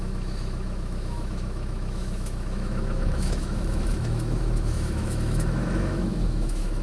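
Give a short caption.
Off-road 4x4's engine running at low speed as it crawls over a rocky track, the note rising and falling with the throttle, with occasional knocks and clatters.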